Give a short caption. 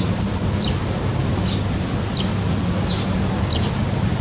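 Eurasian tree sparrows chirping.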